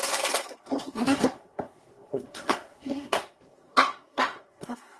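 Crosscut hand saw rasping through a block of pine in fast strokes, stopping about half a second in. Then a series of separate wooden knocks and clatters as the cut piece and the saw are handled and set down on a wooden table.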